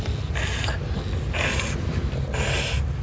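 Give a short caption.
Two dogs play-wrestling.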